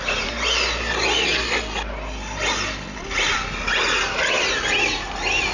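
Castle 1515 2200kv sensored brushless motor in an RC buggy on 6S, whining up and down in pitch in repeated bursts as the car is punched and let off, six or seven times.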